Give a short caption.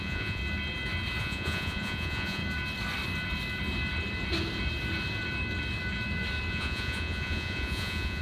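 Union Pacific freight train's hopper cars rolling past on the track in a steady, heavy rumble.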